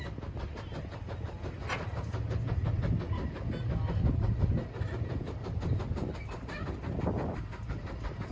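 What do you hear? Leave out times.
150 Case steam traction engine working under heavy load, pulling a 44-bottom plow gang, its exhaust chuffing over the continuous rattle and rumble of the plows cutting through the soil.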